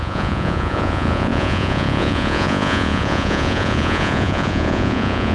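Can-Am Renegade 1000 ATV's V-twin engine running under load, its revs rising and falling several times.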